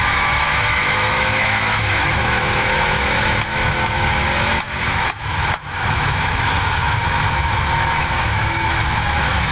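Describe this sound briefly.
Race car at speed, heard from a camera mounted beside a rear slick tire: engine running under a heavy rush of wind and road noise, with the level dipping briefly several times.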